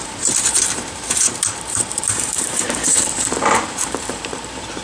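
Metal spudger prying a laptop's plastic screen bezel up from its adhesive: an uneven run of small, sharp clicks and crackles that thins out about three and a half seconds in.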